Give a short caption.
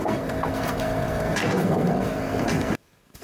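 A steady mechanical hum made of several fixed tones.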